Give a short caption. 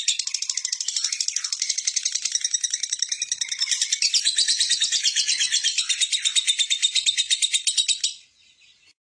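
A lovebird singing a long, unbroken run of very fast, high chattering notes.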